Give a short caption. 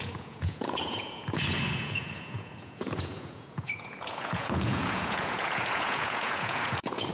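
Tennis rallies on an indoor hard court.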